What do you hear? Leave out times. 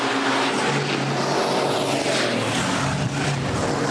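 Race truck engine running hard at speed down the straight, its pitch dropping as it goes past.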